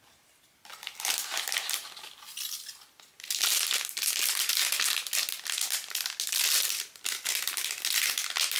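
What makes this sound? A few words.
packaging wrapper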